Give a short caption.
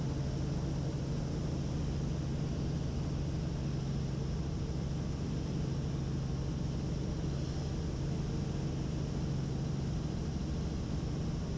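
Helicopter engine and rotor running in steady cruise flight, heard from inside the cabin as an unbroken deep hum and drone at a constant level.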